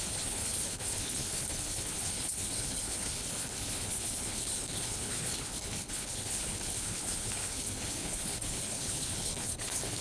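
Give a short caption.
Sliced onions sizzling steadily as they fry in hot oil in a wok. A few sharp clinks of the ladle against the pan come through.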